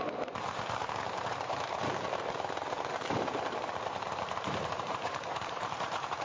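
Batteria alla bolognese, a ground-level chain of firecrackers strung between poles, going off in a rapid, continuous rattle of sharp bangs, like machine-gun fire.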